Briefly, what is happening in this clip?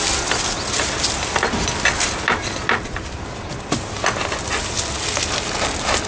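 Dry leaves, stalks and crumbly dry potting soil rustling and crackling as a deep-rooted plant clump is worked loose from a pot by hand. Scattered clicks run through it.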